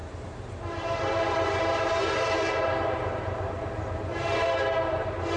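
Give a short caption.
Norfolk Southern diesel freight locomotive's air horn sounding for a grade crossing: several long blasts.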